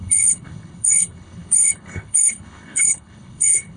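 Hand reamer turned in a tap wrench, squeaking as it cuts a new brass throttle-shaft bushing in an SU H-type carburetor body. Short high squeaks repeat evenly, about six in a row, one every two-thirds of a second.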